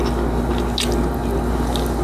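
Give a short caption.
Close-up eating sounds of a person chewing mouthfuls of rice and crispy fried milkfish, with scattered sharp crunches and mouth clicks over a steady low hum.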